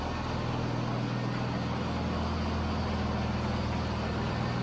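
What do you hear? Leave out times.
Riding lawn tractor's engine running steadily.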